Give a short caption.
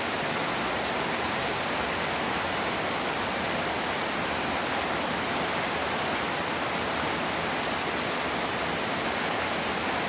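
Heavy tropical rain pouring steadily onto standing floodwater: a dense, unbroken hiss of drops.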